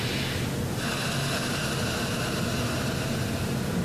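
A person breathing slowly through the nose: one soft breath fades out just before a second in, and the next, a little louder, begins about a second in and fades away over the following two seconds, over a steady low room hum.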